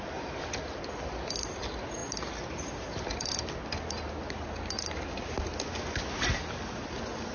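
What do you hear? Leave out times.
Scattered sharp clicks and ticks of a spinning reel and rod being handled while working a jerkbait.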